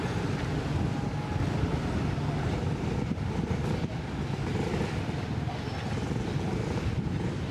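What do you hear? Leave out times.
Steady low rumble of motor-vehicle engines, with a few brief faint high whistled tones in the first part.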